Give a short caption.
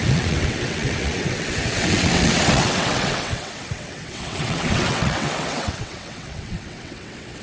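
Sea waves washing in and drawing back.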